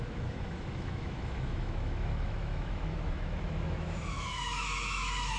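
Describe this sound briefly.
Diesel forklift engine running as it carries a load across the yard, its pitch shifting as it drives.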